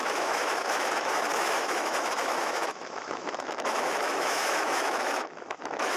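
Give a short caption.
Wind buffeting a helmet-mounted camera's microphone on a motorcycle at road speed: a loud, crackling rush that drops out briefly several times.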